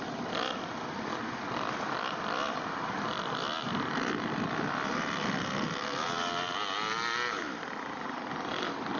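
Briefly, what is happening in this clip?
Toyan FS-L200 two-cylinder four-stroke nitro model engine running in an RC crawler truck, revving up and down as it drives.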